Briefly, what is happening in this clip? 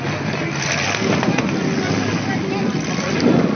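Demolition derby cars' engines running in the arena, mixed with the chatter of the crowd in the stands.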